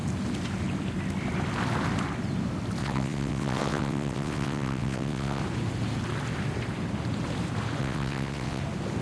Waves and Boats in the Laguna
Waves splashing and crashing on the shore.
Boats passing by.
In the distance, the gentle rush of the laguna is heard.
Recorded on Shure MV88